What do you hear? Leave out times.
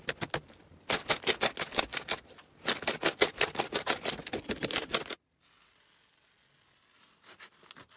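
Slime being squeezed, pressed and poked by hand: wet squelches and sharp crackling pops of trapped air.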